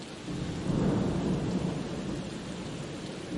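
Steady rain with thunder: two low rumbles, one swelling up about half a second in and another near the end.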